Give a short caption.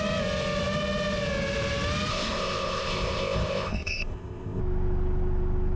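FPV quadcopter's motors and propellers whining at low throttle, the pitch wavering slightly.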